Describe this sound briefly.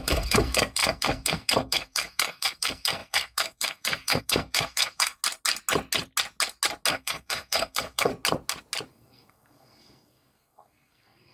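Metal spring whisk beating eggs and sugar in a ceramic bowl.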